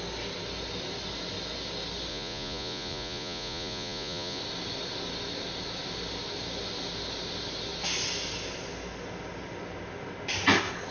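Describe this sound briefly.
Flush cycle of an M7 commuter railcar's toilet.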